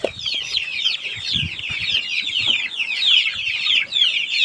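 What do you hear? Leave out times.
A brood of chicks peeping without pause, a dense chorus of rapid falling chirps, with hens clucking now and then.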